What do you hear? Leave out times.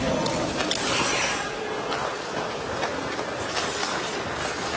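Ice hockey arena sound during play.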